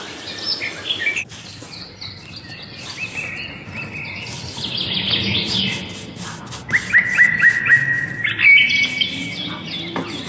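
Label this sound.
bird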